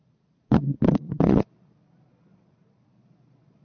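Rumbling noise right on the microphone: three loud bursts close together about a second in. A faint steady drone of distant go-kart engines runs underneath.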